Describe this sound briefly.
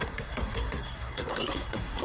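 A hand scraper knocking and scraping crusty rust off an iron blade after electrolysis.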